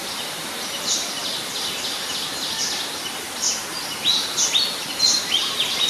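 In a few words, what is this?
bird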